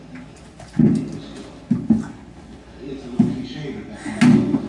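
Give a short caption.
Scattered knocks and bumps as a crawling baby handles things in a storage bin on a hardwood floor.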